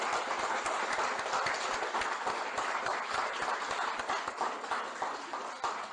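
A small audience applauding: many hands clapping together at a steady level, easing off near the end.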